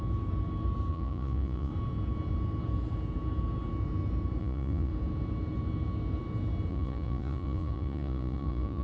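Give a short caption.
Cabin noise of a Boeing 737 MAX 8 in flight, heard inside the cabin beside the wing: the steady rush of its CFM LEAP-1B turbofans and the airflow, with a thin steady high whine over it.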